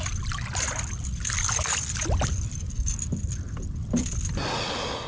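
A hooked smallmouth bass splashing and thrashing at the surface beside a kayak while it is reeled in, with water sloshing and scattered short splashes and clicks.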